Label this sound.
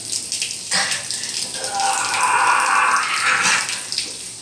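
water tap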